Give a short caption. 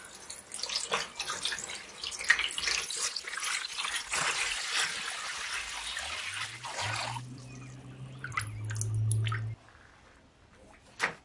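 Water runs onto a wet whetstone.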